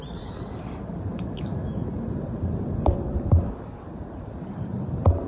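Three short dull thumps over a low, steady outdoor background noise: two close together about three seconds in, and a third near the end.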